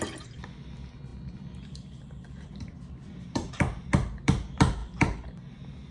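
Juice pouring into a stainless steel tumbler for a moment at the start. From about three and a half seconds in, a quick run of six sharp clicks: a fork knocking against a dish while eating.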